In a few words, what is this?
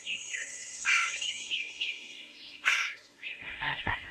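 animals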